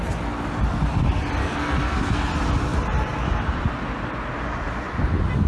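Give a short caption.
Wind buffeting the microphone in uneven low gusts over light street traffic noise.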